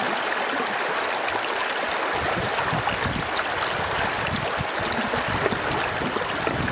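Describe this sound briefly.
Shallow stream rushing and gurgling over stones, a steady wash of water.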